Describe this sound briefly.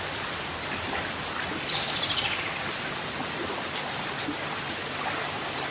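River water rushing steadily over rocks, with birds calling over it.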